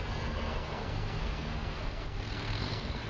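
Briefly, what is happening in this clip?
Engines of a convoy of WWII-era military jeeps and trucks driving past at low speed, a steady engine rumble.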